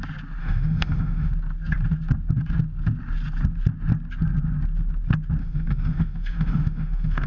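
Bobsleigh running at speed down an ice track: a steady low rumble from the steel runners on the ice, with frequent sharp knocks and rattles as the sled jolts.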